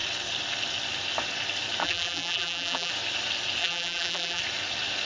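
Butter sizzling steadily as it melts and bubbles in a hot frying pan, with a spatula pushing the chunks around; a few faint ticks stand out over the hiss.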